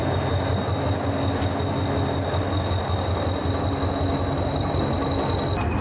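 Diesel engine of a Hastings diesel-electric multiple unit running as the power car rolls slowly into the platform: a loud, steady, deep drone with rumble. A thin, steady high whine sits above it and drops suddenly in pitch near the end.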